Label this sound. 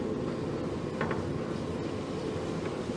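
machine hum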